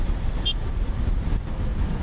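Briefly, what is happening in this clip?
Yamaha sport bike engine running under way in traffic.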